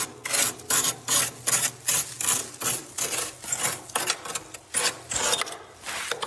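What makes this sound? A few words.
frost scraping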